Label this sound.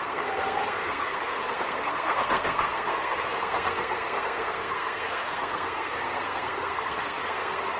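passenger train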